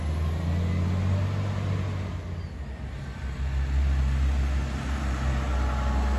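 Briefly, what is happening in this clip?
Dennis side-loading garbage truck driving up and pulling in, its diesel engine rising and falling in pitch as it speeds up and slows.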